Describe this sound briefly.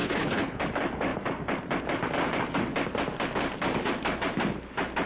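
Sustained automatic gunfire from several machine guns firing together: a dense rattle of overlapping shots, broken by brief lulls.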